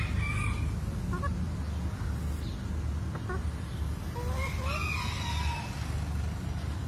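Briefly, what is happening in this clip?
A flock of chickens clucking.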